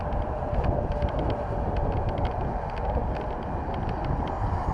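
Wind buffeting the microphone of a camera on a moving bicycle, with a steady low rumble and scattered light clicks and rattles from the ride.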